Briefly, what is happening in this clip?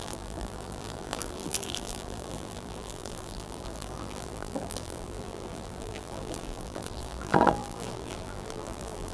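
Close-up chewing of grilled hagfish.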